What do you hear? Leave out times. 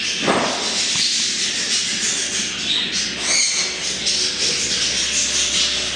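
Small parrots chattering, with frequent high chirps and squawks overlapping one another, over a steady low hum.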